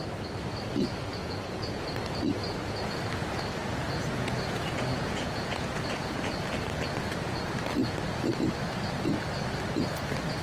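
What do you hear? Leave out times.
Rainforest ambience: a steady, pulsing high-pitched insect trill.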